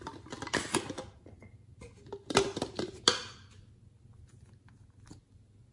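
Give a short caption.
Hands handling small plastic objects on a table: two short bursts of rustling and knocking.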